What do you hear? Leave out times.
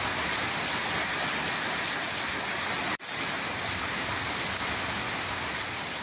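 Rain falling onto standing water, a steady hiss of many drops hitting the puddled surface.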